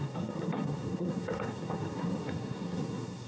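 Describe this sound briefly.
Scattered clicks as a rotary desk telephone is dialled.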